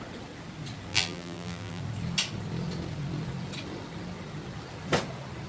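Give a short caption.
Charcoal grill roasting lechon manok.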